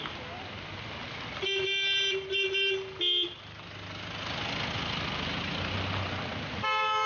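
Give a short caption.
Vehicle horns honking in a stalled traffic queue over steady engine and road noise.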